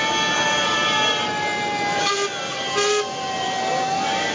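Several steam whistles on showman's traction engines blowing together in a sustained chord of steady tones. Two short extra blasts come in about two and two and a half seconds in.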